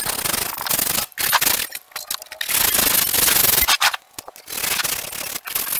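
Sandpaper rubbed by hand over oak slats, a hissing scrape in repeated back-and-forth strokes, broken by short pauses about one and a half and three and a half seconds in.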